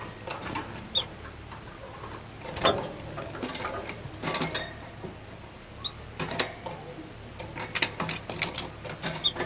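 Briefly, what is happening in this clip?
Budgerigar in a wire cage: many small quick clicks and scratches of its beak and claws on the wood and wire, with a few short, soft, high chirps.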